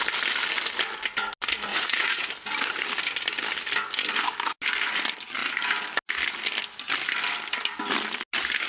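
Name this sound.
snails in wok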